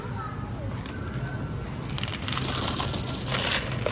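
Clear plastic bag crinkling and rustling as Jordan almonds are scooped from a bulk candy bin. The rustle grows louder in the second half, with a couple of small clicks from the bin lid and scoop before it.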